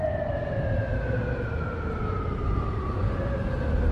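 A single sustained tone that slides slowly down in pitch, over a low rumble, and cuts off just after the end.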